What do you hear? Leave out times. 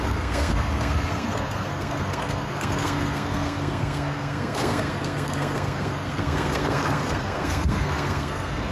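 A motor running with a steady low hum.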